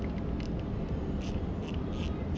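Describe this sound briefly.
Ratchet wrench with a socket extension clicking in short, scattered bursts as bolts are worked loose, over a steady low rumble.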